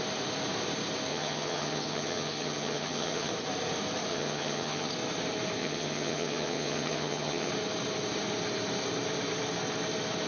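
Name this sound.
sawmill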